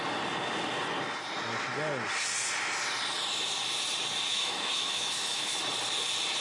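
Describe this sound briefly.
Oxy-acetylene cutting torch hissing as it blows a hole through steel plate.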